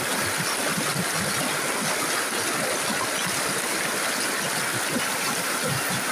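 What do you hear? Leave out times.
Rocky stream rushing and splashing over boulders in small rapids, a steady, unbroken sound of water.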